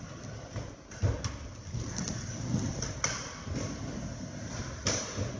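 Skateboard wheels rolling with a continuous rumble across a skatepark floor, with three sharp knocks and thuds of boards or scooters striking ramps, echoing in a large hall.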